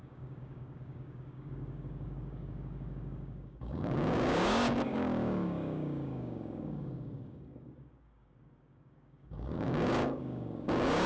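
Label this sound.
car exhaust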